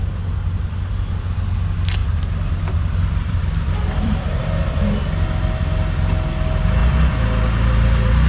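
Air-cooled flat-six engine of a classic Porsche 911 running at low speed as the car rolls out of the lot, growing louder near the end.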